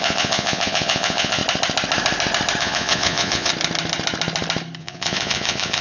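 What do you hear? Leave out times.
Mesogun mesotherapy injector gun firing in a fast, even run of sharp clicks as it repeatedly needles platelet-rich plasma into the skin. The clicking stops briefly a few times.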